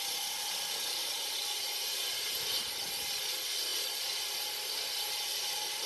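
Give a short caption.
Angle grinder with a Star Cup wheel grinding paint off a steel plate, running steadily under load with a whining tone over the grinding.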